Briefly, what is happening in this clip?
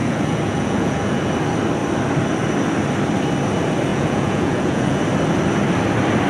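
Airbus A320 jet engines droning as the airliner comes in to land, touches down and rolls out on the runway.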